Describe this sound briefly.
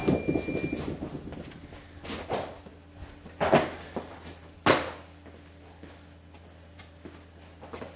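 Workout timer beeping a start countdown.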